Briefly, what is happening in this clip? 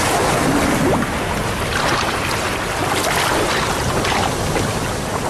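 Sea waves and wind: a steady rushing wash of water with a few brief louder surges.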